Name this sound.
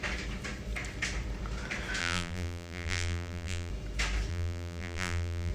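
handling noise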